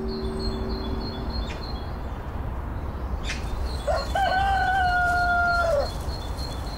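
A rooster crows once, a long call starting about three and a half seconds in and lasting about two seconds, over small birds chirping steadily. The last piano notes fade out at the start.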